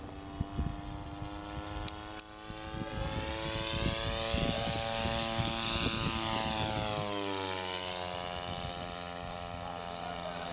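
Engine and propeller of a radio-controlled ESM T-28 Trojan model plane making a low fly-past. The engine note grows louder as the plane approaches, then drops in pitch as it goes by, about seven seconds in.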